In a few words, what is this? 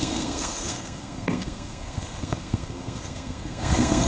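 pencil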